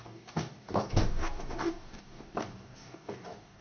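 Knocks, clicks and a heavy thump of people moving about at a front door in a small hallway, the loudest thump about a second in.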